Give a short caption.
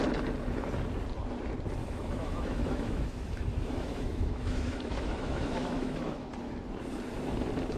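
Wind buffeting a helmet-mounted action camera while riding a mountain bike, with the tyres rolling over the dirt trail.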